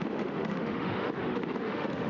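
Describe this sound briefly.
Fireworks display: a dense, continuous barrage of shell bursts and crackling.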